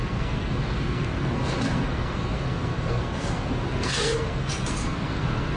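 Steady low hum and rumble of a welding shop's machines and ventilation, with a brief burst of hissing noise about three and a half seconds in.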